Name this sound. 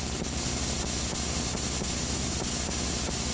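tape noise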